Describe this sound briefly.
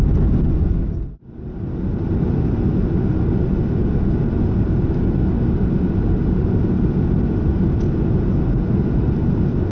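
Cabin noise of a Boeing 737-700 rolling out on the runway just after landing: a loud, steady low rumble of wheels and engines.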